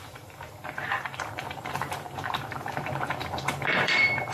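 Thick carrot-and-milk halwa bubbling in a pan on the stove, a steady run of small crackling pops. About four seconds in, a single sharp clink with a short metallic ring.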